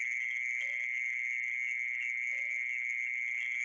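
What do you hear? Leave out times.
Continuous, high-pitched, unbroken insect trill, the night-time call popularly known in Indonesia as the 'earthworm sound' but made by a mole cricket.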